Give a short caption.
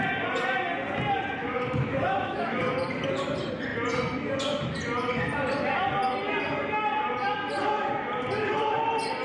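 A basketball bouncing on a hardwood gym floor while players and onlookers call out, all echoing in a large hall.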